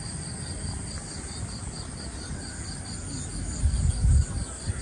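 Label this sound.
insect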